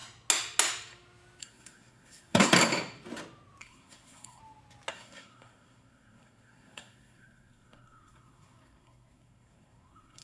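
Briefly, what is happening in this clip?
Hammer strikes on a punch against the steel lock washer and spindle nut of a Dana 30 front hub, straightening the washer's ears: sharp metallic clinks and taps at irregular intervals.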